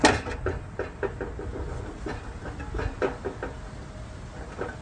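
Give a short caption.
Light clicks and taps of a small knife and hands working food over a metal tray.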